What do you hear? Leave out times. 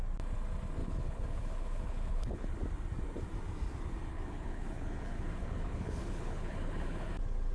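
BMW 220i's B48 2.0-litre turbocharged four-cylinder engine and exhaust running at steady low revs, a continuous low exhaust note.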